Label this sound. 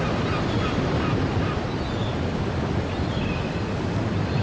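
ocean waves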